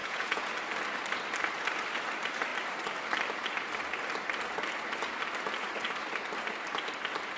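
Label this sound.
applause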